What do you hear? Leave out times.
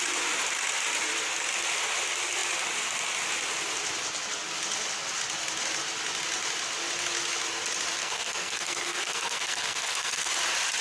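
Model trains (E257 and E233 series) running on plastic viaduct track: a steady fine rattling whir of small wheels and motors with rapid clicking.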